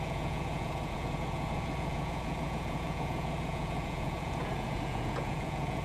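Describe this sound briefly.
The Firebird's 305 V8 idling steadily, heard from inside the engine bay, with a few faint clicks.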